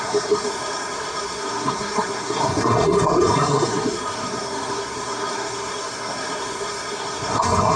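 Scuba diver breathing through a regulator underwater: two breaths about five seconds apart, each a rush of sound lasting a second or so, over a steady low hiss.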